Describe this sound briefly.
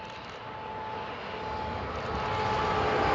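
Renfe class 269 electric locomotive hauling a passenger train and approaching, its steady whine growing steadily louder.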